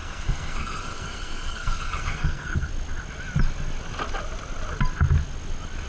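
Radio-controlled rock crawler's electric motor and gears whining unevenly as it climbs over rock, with sharp knocks of its tyres and chassis against the stone, the loudest about three and a half seconds in and a pair about five seconds in.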